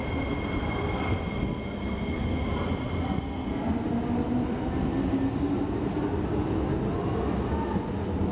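East West Line metro train moving along the platform with a steady low rumble of wheels on rail. A high steady whine fades out after a few seconds, and a lower motor whine rises in pitch midway as the train picks up speed.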